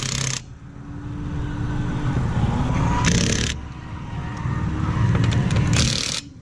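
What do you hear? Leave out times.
Cordless impact wrench with a socket running in repeated bursts on a car's wheel nuts, hammering as it turns them, with short pauses between bursts.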